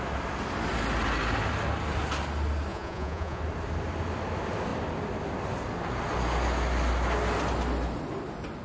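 Street traffic: two vehicles pass, swelling and fading about one and a half seconds in and again about six and a half seconds in, over a steady rumble of road noise.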